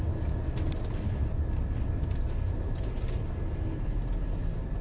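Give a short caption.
A vehicle driving along a road, heard from inside the cabin: a steady low rumble of engine and tyres.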